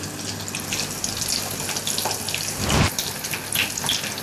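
Battered onion rings deep-frying in hot vegetable oil in a stainless steel saucepan: a steady sizzle with scattered crackling pops, and one dull thump about three seconds in.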